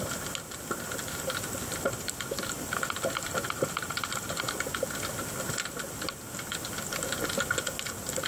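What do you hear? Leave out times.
Underwater sound picked up by a submerged camera on a rocky reef: a dense, continuous crackle of tiny clicks over a steady hiss.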